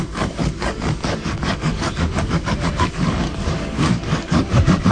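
Bread knife sawing through the crust of a freshly baked sourdough loaf, in quick, rhythmic back-and-forth strokes that grow a little louder near the end.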